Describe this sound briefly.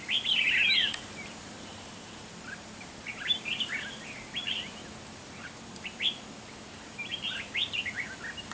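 Red-whiskered bulbuls singing and calling.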